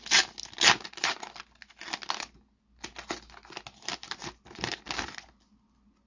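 A Panini FIFA 365 2025 card pack's plastic foil wrapper being torn open and pulled apart by hand, in a run of sharp rips and crinkling rustles that stop about five seconds in.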